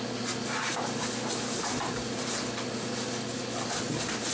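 A puppy shifting in a cardboard box: scattered faint scratches and rustles, a few sharper ones around a second and two seconds in and near the end, over a steady low hum.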